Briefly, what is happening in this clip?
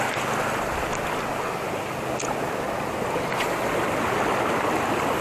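Seawater washing and swirling over shoreline rocks, a steady rushing with a few faint clicks.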